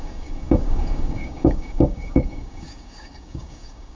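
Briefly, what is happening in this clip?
Metal parts of a gearbox oil strainer and its housing being handled: scattered light clinks and rattles.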